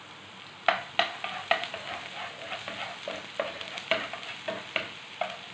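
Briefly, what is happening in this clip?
Chopped onion and garlic sizzling in hot oil in a frying pan.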